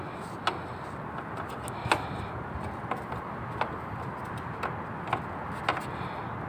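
Light clicks and taps, about a dozen at irregular intervals, from hands and tools at the sheet-metal electrical panel of an air conditioner's outdoor unit as a capacitor is fitted, over a steady background noise.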